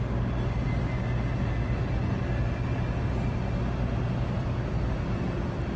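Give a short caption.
Steady low hum and rumble of a large, empty indoor space: even room tone with no distinct events.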